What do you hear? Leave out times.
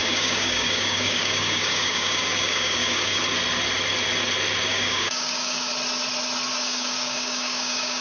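Cormak ZX 7045 mill-drill running steadily as a twist drill bores holes in an aluminium plate, a continuous motor and spindle whine.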